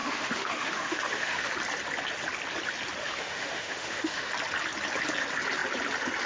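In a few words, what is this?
stream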